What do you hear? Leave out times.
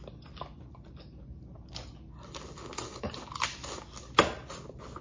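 Eating boiled crawfish: chewing and biting through shells, a scatter of crunches and sharp clicks.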